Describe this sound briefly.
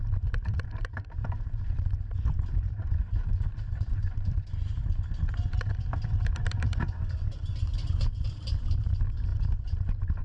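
Mountain bike riding fast over a dirt trail, heard through a bike-mounted action camera: a steady deep rumble of wind and vibration on the microphone, with scattered clatter and ticks from the bike jolting over bumps.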